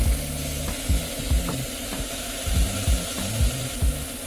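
A single test fry sizzling in a pot of hot deep-frying fat: a steady hiss with a few small pops, showing the fat is hot enough to fry.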